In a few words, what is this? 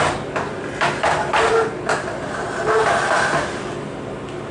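game board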